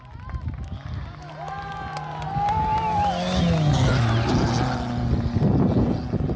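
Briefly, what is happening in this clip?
A rally car's engine coming closer, revving hard.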